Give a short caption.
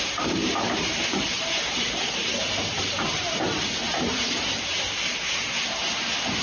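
Collard greens wilting in hot oil with garlic in a frying pan, a steady sizzle, with a wooden spoon now and then scraping and knocking against the pan as they are stirred.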